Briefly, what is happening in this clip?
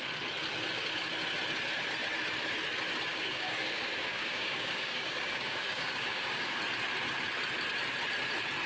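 Mercedes-Benz OH 1626 bus's rear-mounted six-cylinder diesel engine idling steadily.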